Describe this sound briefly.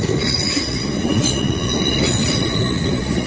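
Great Western Railway Class 800 IET train pulling out past the platform: a steady rumble of wheels on rail, with high wheel squeal coming and going and a few sharp clicks.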